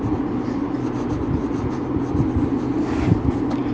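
Ballpoint pen writing in cursive on ruled notebook paper: a soft scratching of the tip on the page, with small ticks as the strokes change, over a steady low hum.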